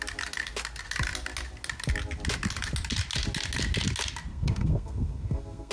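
Aerosol spray paint can being shaken, the mixing ball inside rattling in rapid clicks, thinning to a few clicks near the end.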